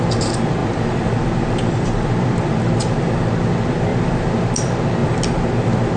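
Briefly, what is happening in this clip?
Scattered sharp clicks and cracks of snow crab shell being handled and picked apart while eating.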